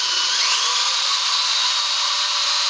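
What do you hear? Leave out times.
Electric drill boring into the bronze of a gong, a loud high screech and whine whose pitch dips and recovers a couple of times, drilling out a stress-cracked section.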